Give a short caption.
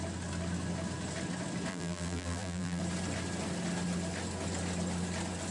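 Kubota DC-70 Plus rice combine harvester running as it cuts ripe rice: a steady diesel engine drone with the clatter of the cutting and threshing machinery, growing a little louder as the machine approaches.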